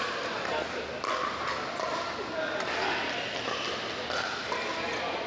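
Sharp pops of pickleball paddles striking a plastic ball, coming at irregular intervals from play on other courts in a large indoor hall. Indistinct chatter from players and onlookers runs underneath.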